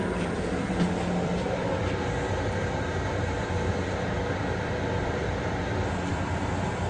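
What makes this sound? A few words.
toilet flush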